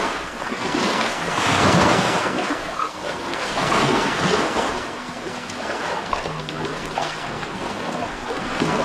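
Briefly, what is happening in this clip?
Small sea waves washing over a shallow, rocky shoreline.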